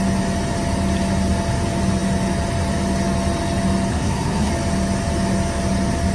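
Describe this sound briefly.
Cabin noise of an Embraer ERJ-145 regional jet, its rear-mounted Rolls-Royce AE3007 turbofans running steadily: an even rushing hum with a held mid-pitched whine and a low, gently pulsing drone.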